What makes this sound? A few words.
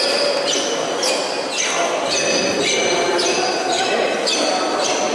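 metallic strikes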